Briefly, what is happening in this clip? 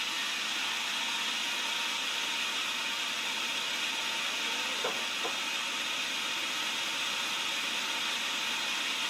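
Log band sawmill running and sawing a cempaka (champak) log lengthwise, a soft wood: a steady, even rushing noise that holds the same pitch and level throughout.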